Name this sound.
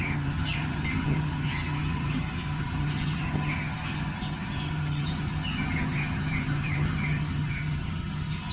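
bird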